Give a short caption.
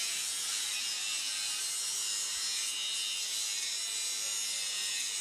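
Angle grinder grinding steel, a steady high-pitched grinding that holds at an even level throughout.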